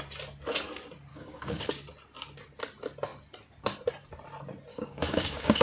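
A small screwdriver backing screws out through a corrugated cardboard toy box while the box is handled, giving irregular scrapes, ticks and cardboard rustles, with the loudest burst of handling near the end.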